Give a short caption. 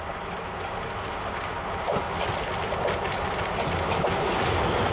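Vintage diesel railcar M 274.004 'Modrý šíp' approaching along the line, growing steadily louder, with a few sharp clacks from its wheels.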